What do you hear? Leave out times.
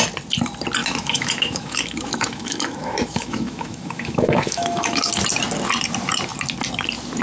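Spoon scooping taro milk tea and chewy tapioca pearls out of a glass bowl: a steady run of small clinks and scrapes against the glass, with liquid stirring and dripping, and close-miked eating of the spoonfuls.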